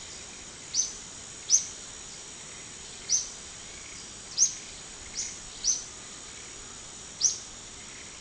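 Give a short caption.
Forest ambience: a steady high-pitched insect drone.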